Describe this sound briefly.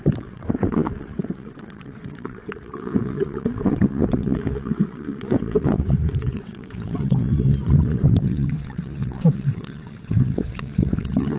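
Muffled underwater sound picked up by a submerged camera.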